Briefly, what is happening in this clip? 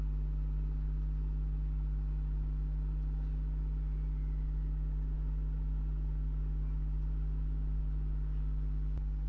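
Steady low machine hum that does not change.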